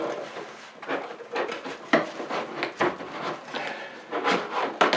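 Cardboard shipping box being pulled open by hand: the flaps and the packing inside scrape and rustle in a string of short, irregular sounds.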